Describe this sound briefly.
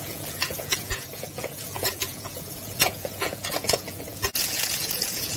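Dried meat frying in hot oil in a pan.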